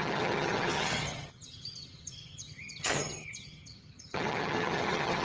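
A tractor engine runs steadily, then drops out about one and a half seconds in after a whoosh. Birds chirp in the gap, another whoosh comes about three seconds in, and the engine sound cuts back in abruptly near the end.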